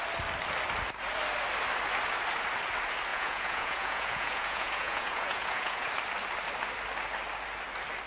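A large audience applauding: steady, dense clapping that eases off slightly near the end.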